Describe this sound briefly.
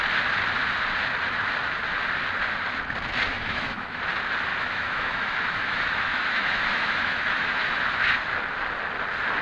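Wind rushing over a Drift HD action camera's microphone as a mountain bike coasts fast down an asphalt road, with tyre hiss underneath.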